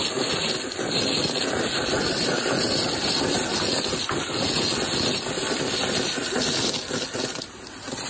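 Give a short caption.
Industrial gutter vacuum running with a steady rushing hiss as its wand sucks debris out of a roof gutter.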